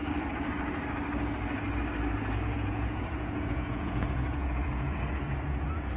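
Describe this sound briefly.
Steady rumble of a heritage passenger train pulling away along the line.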